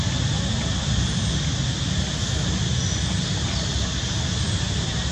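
Steady outdoor background: wind rumbling and fluttering on the microphone, with a constant high insect drone behind it.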